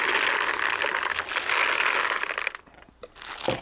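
Dry compressed straw pellets pouring from a plastic bowl into a plastic plant pot: a rattling patter that thins out and stops about two and a half seconds in. A single click near the end.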